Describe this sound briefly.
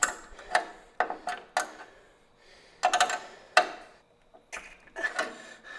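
Irregular metallic clicks and clinks of a small wrench and pliers working a steel brake-line fitting at a frame bracket as the fitting is being tightened.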